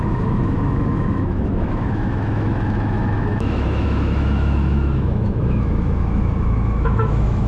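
Motorized tricycle's motorcycle engine running under way, with road rumble; the engine note changes about three seconds in.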